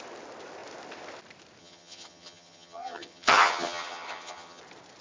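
A firefighter's handheld pyrotechnic launcher fires one sharp bang about three and a half seconds in, which rings and fades over about a second, just after a short falling whistle. The round is fired to light vegetation in a wildfire burnout operation.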